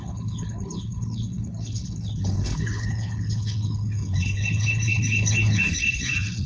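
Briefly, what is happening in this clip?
Small birds chirping faintly.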